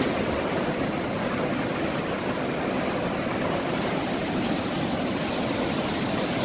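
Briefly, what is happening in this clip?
Swollen brown floodwater after heavy rain rushing and churning through a canal in rapids, a steady loud rushing.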